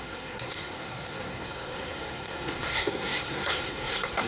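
Light sizzling of drumstick pieces and small onions frying in a nonstick pan with spice masala. From about halfway in, a silicone spatula stirs and scrapes them around the pan, with a few light clicks.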